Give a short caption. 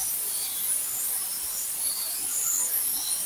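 Hypertherm MAXPRO200 plasma torch on a CNC cutting table cutting 10 mm mild steel plate at 130 amps on the oxygen process: the arc and gas jet give a steady hiss as the cut runs.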